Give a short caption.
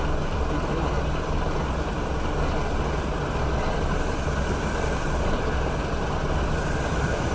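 A train dressed as Thomas the Tank Engine runs slowly into the station over a steady low hum.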